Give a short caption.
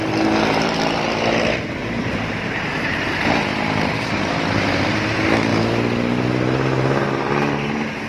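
Street traffic passing close: engines of passing vehicles, a jeepney among them, with engine notes that rise and fall over steady road noise.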